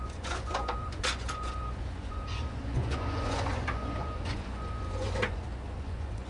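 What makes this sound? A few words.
power tool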